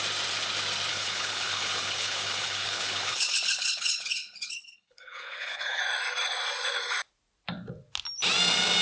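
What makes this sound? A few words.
drill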